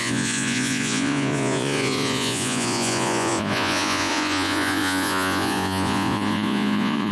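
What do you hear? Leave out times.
Small two-cylinder Fiat 500 race cars running hard, their engine notes climbing and dropping with the revs and gear changes, more than one engine heard at once.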